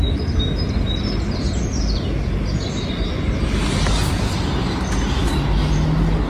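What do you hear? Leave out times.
Small birds chirping over a steady low background rumble.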